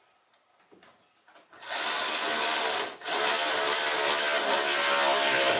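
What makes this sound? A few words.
cordless ratchet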